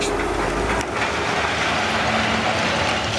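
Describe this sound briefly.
Wheel loader's diesel engine running as its steel bucket shoves and scrapes into a pile of broken drywall and debris, with rattling, clattering and a few sharp knocks.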